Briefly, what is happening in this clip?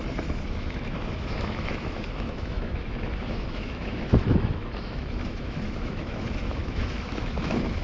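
KTM Ultra Fire 27.5 mountain bike being ridden at speed on a leaf-covered forest dirt track: steady wind rushing on the GoPro's microphone over the tyres rolling on dirt and leaves.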